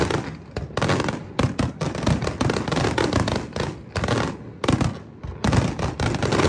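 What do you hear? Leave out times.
Aerial fireworks bursting in a dense, continuous run of overlapping bangs, with brief lulls between volleys.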